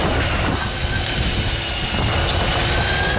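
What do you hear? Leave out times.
Electric go-kart's motor whining over a rough rumble of running noise. The whine's pitch rises and falls several times as the kart speeds up and slows through the corners.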